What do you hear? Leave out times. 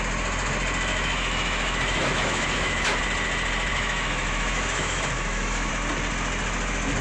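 Side-loading garbage truck's diesel engine running loud and steady at close range while its automated arm grips and lifts a wheelie bin.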